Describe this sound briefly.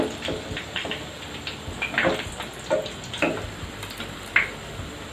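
Hot oil in a kadai crackling with irregular, scattered pops as anchovy fritters finish deep-frying.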